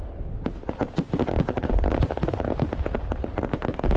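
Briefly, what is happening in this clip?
Aerial fireworks display: shells bursting in a rapid barrage of bangs and crackling over a low rumble.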